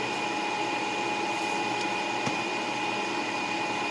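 Steady whirring hum of a motor-driven fan or appliance, with a faint click about two and a half seconds in.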